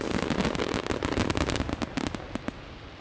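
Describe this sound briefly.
Aerial firework shells bursting in a rapid, dense barrage: the final volley of the display.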